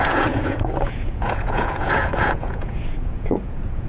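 Clear plastic packaging insert crinkling and scraping as it is handled, in a run of scratchy bursts over the first two and a half seconds, with a sharp click a little under a second in.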